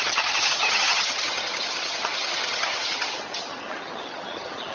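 Airsoft electric gun firing a long fully automatic burst, a fast even rattle of shots that stops suddenly about three and a half seconds in.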